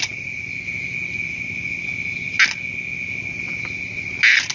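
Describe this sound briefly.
Steady high-pitched chirring of night insects, crickets, with scattered sharp taps and knocks of kittens' paws on a wooden plank floor as they pounce on a cockroach.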